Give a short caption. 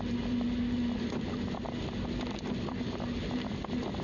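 Car engine and tyres heard from inside the cabin while driving on a wet road: a steady drone holding one pitch over a hiss of road noise.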